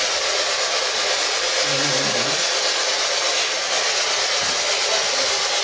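Spirit box (PSB11) sweeping radio stations, giving out steady loud static, with a brief faint voice-like fragment about one and a half seconds in.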